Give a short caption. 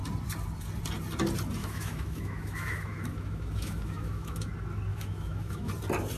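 Domestic high-flying pigeons in a loft cooing now and then over a steady low hum. Scattered sharp taps and clicks.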